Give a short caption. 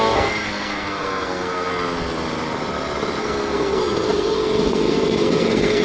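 Small engine of a child's mini dirt bike running at speed as it comes closer.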